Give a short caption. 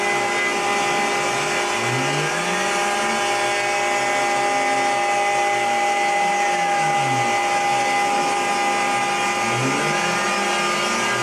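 CNC router cutting with its router spindle running at a steady high whine and the dust collector drawing through the hose. Underneath.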